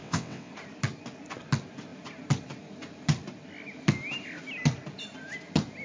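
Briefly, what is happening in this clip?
A football being juggled with the feet.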